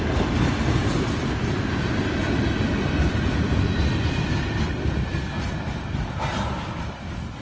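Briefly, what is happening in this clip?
Florida East Coast Railway freight cars rolling past at close range: a steady rumble and clatter of steel wheels on the rails.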